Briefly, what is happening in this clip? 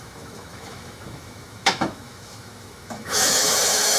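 A few faint clicks and a sharp double click.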